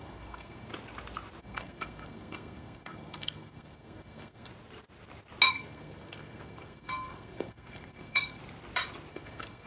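Close-mic chewing of a noodle dish with chicken, with small soft mouth clicks. An eating utensil clinks sharply against the dish three times in the second half, each clink ringing briefly.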